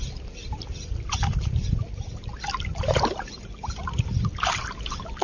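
Sea water trickling and lapping, with scattered small splashes.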